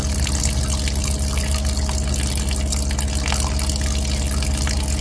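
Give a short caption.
Water from a hose running into a pop-up camper's fresh-water holding tank through its fill inlet, with small irregular drips and splashes.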